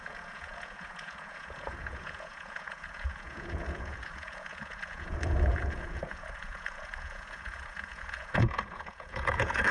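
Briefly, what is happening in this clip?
Muffled underwater water noise from a camera recording underwater while spearfishing, with scattered faint knocks.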